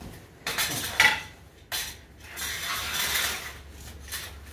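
Hand-tool work on a car's exhaust: several irregular bursts of metallic scraping and clicking, the loudest about a second in and a longer one around three seconds in.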